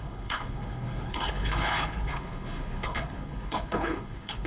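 A slotted spoon stirring rice and chickpeas in watery pulao in a large metal pot: scraping stirring strokes, with sharp knocks of the spoon against the pot about half a second in and twice around three and a half seconds in.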